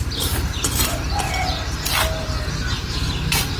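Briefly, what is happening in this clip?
Small metal hand trowels scraping and clicking in dry, stony soil as earth is drawn up around young potato plants, with about five sharp scrapes spread irregularly through the moment. Birds chirp faintly in the background.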